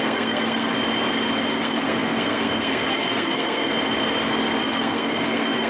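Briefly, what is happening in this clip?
Supercharged, forged-internals 5.0 V8 of a 2016 Ford Mustang GT with a Vortech JT-B supercharger running on a chassis dyno during a power pull. A high whine sits over the engine and roller noise.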